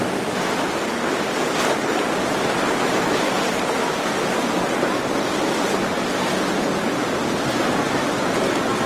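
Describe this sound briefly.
Steady surf and wind noise on the microphone, with a Yamaha AR190 jet boat's engine droning as it runs through the inlet.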